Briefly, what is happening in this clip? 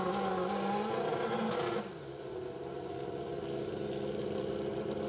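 Drag-racing motorcycle engines running at the starting line.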